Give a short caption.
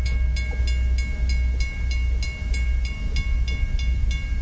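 Railroad grade-crossing bell ringing in rapid, even strokes as the crossing gate arm lifts after the train has cleared.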